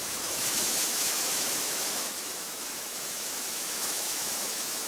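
Steady rushing wash of the open sea, an even hiss without distinct splashes.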